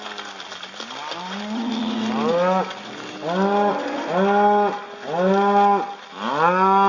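A cow mooing repeatedly: a long call rising in pitch, then four shorter moos in quick succession.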